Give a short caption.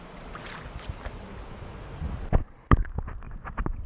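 Shallow river water rushing over stones.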